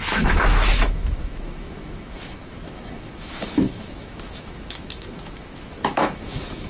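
Desk handling sounds from pen and paper: a scratchy rustle during the first second, then scattered light clicks and a couple of small knocks, the sharpest about six seconds in.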